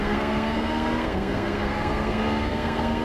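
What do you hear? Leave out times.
Motor vehicle engine accelerating hard through the gears.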